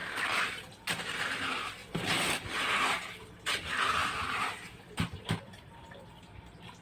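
A stick stirring wet crushed gold ore in a tarp-lined leaching tub: four wet, gritty strokes through the slurry, then two sharp knocks about five seconds in, with the stirring quieter after.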